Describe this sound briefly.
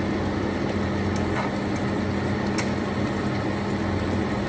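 Oil sizzling and crackling in a frying pan of leftover meat, chips and melting cheese, with a few light clicks of metal tongs against the pan. A steady low hum runs underneath.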